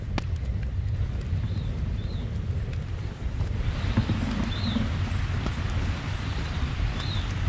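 Wind rumbling on the microphone, with a hiss that rises about halfway through as a gust picks up. A bird repeats a short high chirp every second or two.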